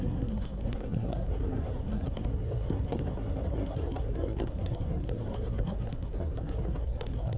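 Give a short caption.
Jeep CJ-7's engine running at low speed as it crawls over a rocky dirt trail, its note rising and falling a little, with scattered knocks and rattles and some wind on the microphone.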